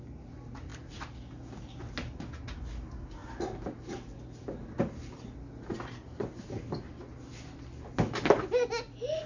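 A toddler babbling and giving short laughs, loudest near the end, among scattered light knocks and bumps as the child climbs on a plastic toy slide.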